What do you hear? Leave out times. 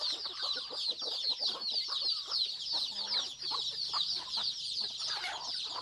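A flock of chickens calling all at once: a steady, dense chorus of many high overlapping peeps, with lower clucks mixed in.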